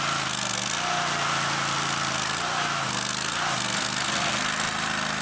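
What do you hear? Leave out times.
Engine of a Boxer 530 mini loader running steadily while powering a backhoe attachment digging dirt. Its pitch sags briefly several times as the digging loads it, with short high whines now and then.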